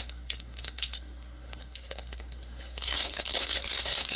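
Plastic candy packages crinkling as they are handled and turned over in the hands. There are a few sharp crinkles at first, then about three seconds in comes a longer, louder stretch of continuous crinkling.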